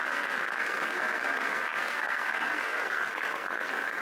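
Audience applauding steadily, a dense, even patter of many hands clapping.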